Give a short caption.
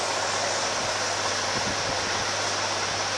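Steady hiss of background noise with a low steady hum underneath; no distinct tool sounds stand out.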